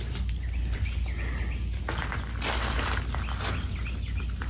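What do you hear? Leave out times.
Outdoor ambience: insects droning steadily at a high pitch over a low hum, with scattered light clicks and scuffs.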